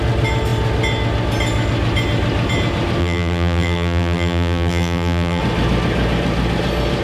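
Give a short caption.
Two EMD GP16 diesel locomotives pass close by at low speed with their engines running in a low, steady drone.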